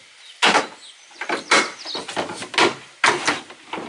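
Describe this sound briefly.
An oar being set into the rowlock on a folding metal outrigger of a plywood rowing skiff: about six hard knocks and rattles of the oar shaft and fittings, with quieter handling noise between them.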